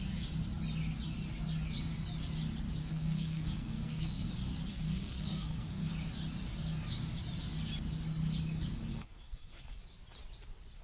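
Small birds chirping over and over, with a steady high-pitched tone and a low hum behind them. About nine seconds in this stops abruptly, and scattered soft taps of footsteps on a dirt path follow.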